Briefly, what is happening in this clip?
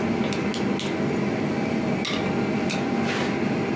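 Hand hammer striking a red-hot piece of steel on an anvil.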